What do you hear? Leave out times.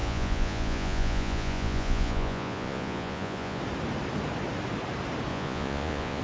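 Glacial meltwater torrent rushing and falling through a narrow rock gorge: a loud, steady water noise whose level jumps up and down abruptly a few times.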